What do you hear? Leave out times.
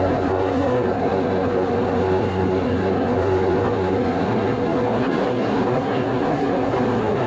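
McCloskey 621RE trommel screener's engine running steadily, a constant mechanical drone with a steady hum.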